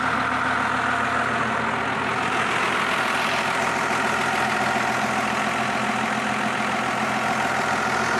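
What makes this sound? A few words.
diesel engine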